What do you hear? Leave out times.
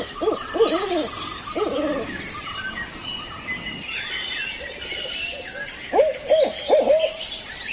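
Owl hooting in two runs of quick hoots.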